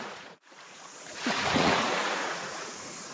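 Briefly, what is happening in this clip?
Sea water washing and splashing in uneven swells, with wind rushing over the microphone.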